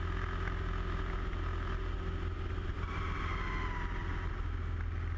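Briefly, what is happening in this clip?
Light aerobatic plane's piston engine and propeller droning steadily, heard from inside the cockpit, with a few brief higher whines sliding in pitch.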